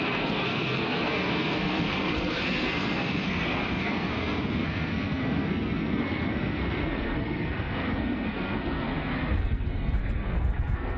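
Ilyushin Il-76's four turbofan jet engines as the water bomber passes low overhead: a loud steady rush with a high whine that slowly falls in pitch. From about nine and a half seconds in, a heavier low rumble with crackling takes over.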